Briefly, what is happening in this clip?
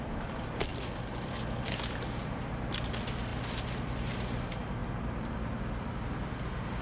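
Large engine running steadily with a low drone. Scattered knocks and clicks sound over it.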